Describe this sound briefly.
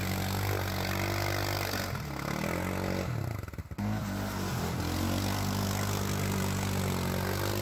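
Quad bike (ATV) engine revving hard under load as it pushes through deep mud and water, with the slosh and spray of the churning tyres.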